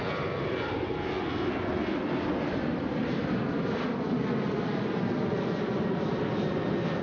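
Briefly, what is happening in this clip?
Jet engine noise from a Boeing 737-800 climbing out after takeoff, its twin CFM56-7B turbofans at climb power.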